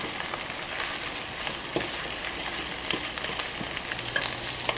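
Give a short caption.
Lion's mane mushroom crumble with onions and peppers sizzling steadily in a stainless steel skillet, full of fine crackles, with a few sharp clicks.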